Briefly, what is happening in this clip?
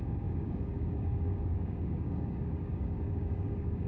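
Cabin noise inside an Airbus A319-112 on approach with flaps extended: the steady drone of its CFM56 engines and rushing airflow, with two faint steady hums over the low rumble.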